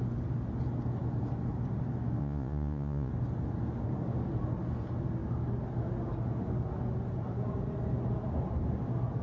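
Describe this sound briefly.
Inside the cabin of an N700-series Shinkansen pulling out and gathering speed: a steady low rumble and hum.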